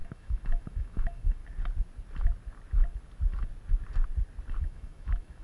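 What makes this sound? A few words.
footsteps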